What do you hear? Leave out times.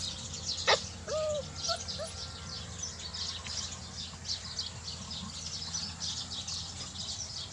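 Birds and insects chirping constantly, high and fast, over a steady low hum.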